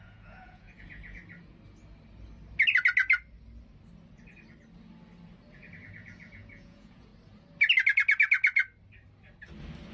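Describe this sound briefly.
Caged yellow-vented bulbul singing in an agitated state: short bursts of rapid, bubbling notes.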